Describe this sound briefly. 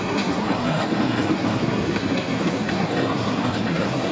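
Freight train of boxcars, tank cars and covered hoppers rolling past at close range: a loud, steady rumble of steel wheels on rail, with rapid clicking as the wheels cross the rail joints.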